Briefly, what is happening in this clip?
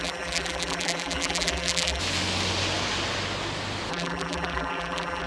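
Road noise of a vehicle driving through town streets: a steady rushing noise under a low hum.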